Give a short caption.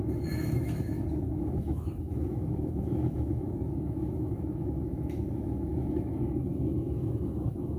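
Propane melting furnace burner running steadily, a low rushing noise.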